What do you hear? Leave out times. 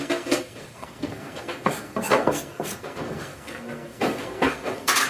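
Irregular knocks, clinks and clatter of seafood and utensils being handled at a fishmonger's cutting board and steel sink, with faint voices in the background.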